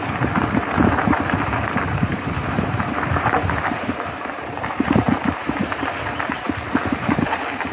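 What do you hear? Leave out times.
Gravel bike tyres rolling and crunching over a dirt-and-gravel trail, with a steady rumble and irregular knocks and rattles from the bike as it goes over bumps.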